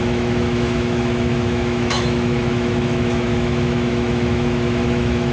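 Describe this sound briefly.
Steady machine hum with a low even tone, like a running fan, filling the shop.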